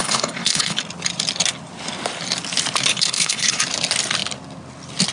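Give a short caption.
Dry needles and twigs crackling and rustling as plastic toy monster trucks and hands push through them, in three spells of dense clicking with a few sharper snaps.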